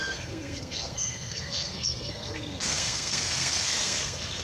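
Outdoor bird sounds: small birds chirping and rock pigeons giving low falling coos. About three seconds in, a rustling hiss lasts nearly two seconds.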